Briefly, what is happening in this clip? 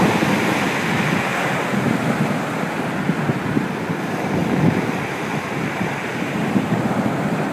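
Sea surf.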